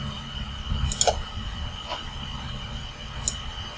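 A few faint computer mouse clicks, roughly a second apart, over a faint steady hum.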